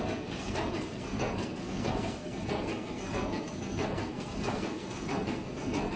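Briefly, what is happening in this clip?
Cold forging machine making hammer-head T-bolts, running with a steady, evenly repeating clatter of forging strokes.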